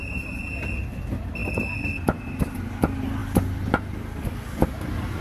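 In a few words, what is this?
cleaver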